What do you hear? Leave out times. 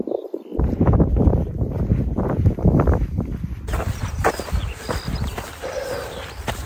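Footsteps crunching steadily on a gravel track, over a low wind rumble on the microphone.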